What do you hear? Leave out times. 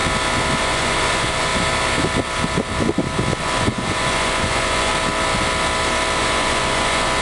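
Coleman (UPG) heat pump outdoor unit running in heat mode: a steady hum of the compressor and fan with several constant tones.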